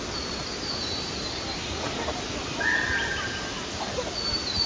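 Outdoor ambience: birds chirping in short, high, falling notes near the start and again near the end, over a steady background hiss, with a brief held call about three seconds in.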